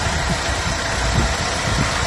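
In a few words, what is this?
car engine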